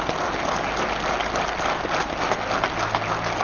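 Steady applause from a crowd of soldiers, many hands clapping at once.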